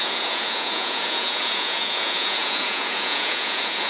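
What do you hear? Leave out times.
Oxy-acetylene torch flame hissing steadily as it heats a copper pipe joint to steel for brazing, the copper not yet hot enough for the silver solder to flow. A faint, steady high whistle runs under the hiss.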